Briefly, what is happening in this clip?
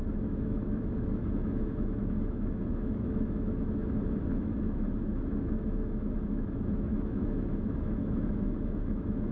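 New Holland TX66 combine harvester running steadily under load while cutting wheat, heard from inside the cab: a constant drone with a steady hum.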